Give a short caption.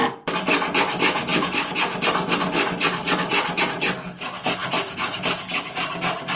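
Hand tools shaping a wooden saw handle.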